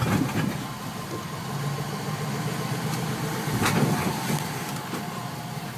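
2014 Range Rover Sport moving slowly, its engine and rolling heard from inside the cabin as a low steady hum, with a couple of sharp knocks about three and a half and four and a half seconds in.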